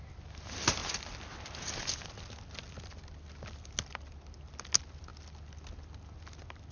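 Rustling of a hunting jacket and the handling of binoculars as they are raised to the eyes, in two swells, followed by two short sharp clicks about a second apart.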